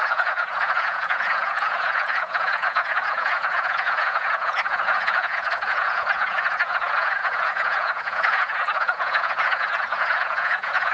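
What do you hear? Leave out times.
A dense breeding chorus of many male wood frogs calling at once from a vernal pool.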